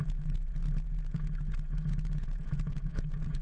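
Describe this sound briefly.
Mountain bike riding a rough dirt forest trail, picked up by a handlebar-mounted camera: a steady low rumble and hum with constant small rattles and knocks from the bike over the ground.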